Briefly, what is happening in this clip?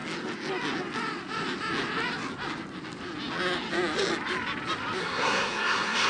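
King penguin colony calling.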